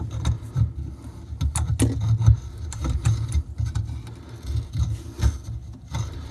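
The metal jaws of a hand tool scraping and clicking against the freshly cut end of a copper water pipe, used as a makeshift reamer to take the burr off the edge. Irregular dull knocks with a few sharp clicks.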